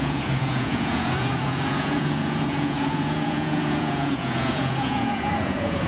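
Diesel engine of a loaded Mitsubishi Fuso Fighter truck running steadily under load as the truck crawls through deep mud, its note shifting about four and a half seconds in.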